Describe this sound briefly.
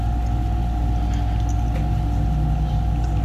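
Steady low background hum with a faint constant tone, under soft handling clicks.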